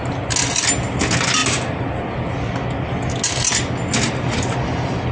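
Coins dropped one after another into a vending machine's coin slot, each clinking and rattling down through the coin mechanism: two pairs of clinks about three seconds apart.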